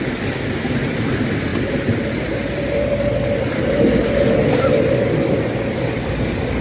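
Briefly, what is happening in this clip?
Waves breaking on a beach.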